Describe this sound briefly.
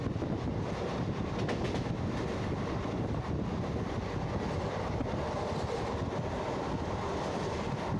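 Passenger coach of an express train running at speed, heard from the open doorway: a loud, steady rumble and rattle of the wheels on the rails, mixed with rushing air.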